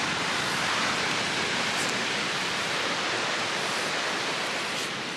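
Steady rushing noise of rough ocean surf breaking on a beach in stormy weather.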